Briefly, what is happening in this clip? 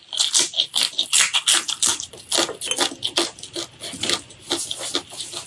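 Close-miked human chewing and eating: a steady run of quick mouth clicks and smacks.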